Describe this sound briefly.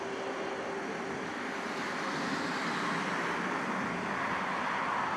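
Twin jet engines of a Boeing 777-200 at takeoff thrust during the takeoff roll.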